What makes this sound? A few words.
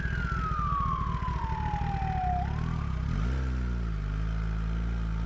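siren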